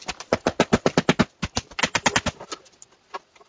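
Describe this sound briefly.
Bamboo knocking and rattling as split-bamboo slats and poles are handled and fitted to a bamboo frame.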